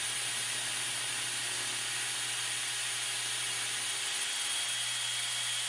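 Cordless drill running steadily, a constant high motor whine over a hiss, starting abruptly. It is turning the input of a 3D-printed fluid coupler whose output end is locked, so the oil inside churns and heats.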